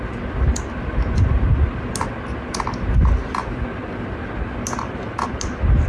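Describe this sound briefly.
Small plastic cable connectors on case-fan ARGB leads clicking and tapping as they are handled and plugged together, with a few low handling thumps.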